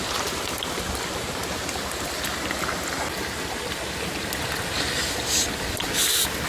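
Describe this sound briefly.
A shallow rocky stream running steadily.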